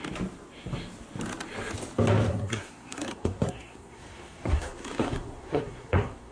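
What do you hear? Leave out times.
Knocks and rustles of the camera being handled and set down.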